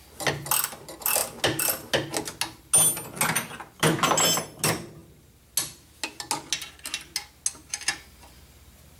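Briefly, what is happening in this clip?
Socket ratchet clicking in repeated bursts of quick strokes, with short pauses between, as bolts are turned on the engine.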